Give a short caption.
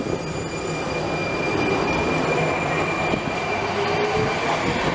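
Metro train pulling out of the station.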